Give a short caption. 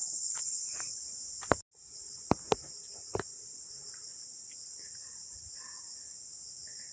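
Steady high-pitched chorus of insects.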